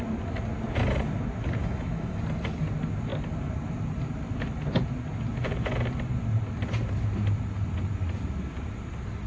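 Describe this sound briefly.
City bus running, heard from inside the cabin: a steady engine and road rumble with a low hum that fades as the bus slows in traffic.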